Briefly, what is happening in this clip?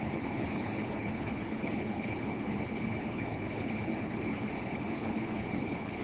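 Steady drone of running machinery: a constant low hum with a high, unchanging whine over it.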